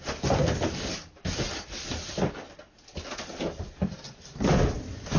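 Styrofoam packing pieces scraping and rustling as they are pushed into a cardboard box, with knocks and a heavier thump a little before five seconds in.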